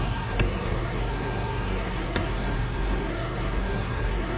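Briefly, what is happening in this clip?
Steady electrical hum with a constant hiss.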